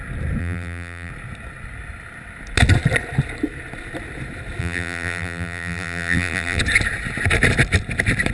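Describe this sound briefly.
Underwater camera audio of a freediver with a speargun.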